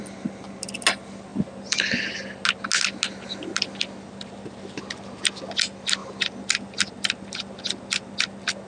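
Small sharp clicks of a metal rebuildable atomizer deck being handled and turned in the fingers, scattered at first, then a steady run of about three a second, with a short hiss about one and a half seconds in.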